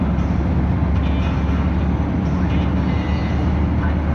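Steady noise of a vehicle travelling on the road, a continuous low rumble with rushing noise, and faint indistinct voices.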